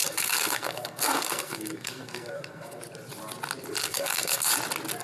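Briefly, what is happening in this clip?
Foil trading-card pack wrappers crinkling and tearing as packs are handled and opened by hand, in short irregular bursts of rustling with a faint voice underneath.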